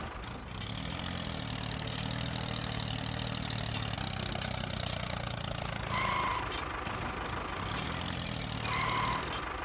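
Tractor engine running at a steady idle, its pitch swelling briefly about half a second in and again near the end. Two short beeps sound over it, about five and a half seconds in and near the end.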